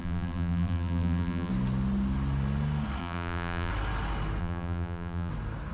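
Car engine running with road noise as the vehicle drives. The engine hum fades about two and a half seconds in, and a rush of road noise swells after it.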